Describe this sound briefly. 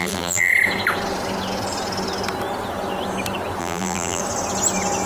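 Nightingale singing four phrases with pauses between them: clear repeated whistles and fast rattling trills. Fainter high chirps from other small birds run through it, over a faint steady hum.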